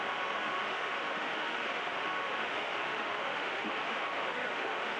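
Cessna 210D in cruise, heard from inside the cabin: its six-cylinder piston engine and propeller running steadily under a dense, even rush of air, with a faint steady whine.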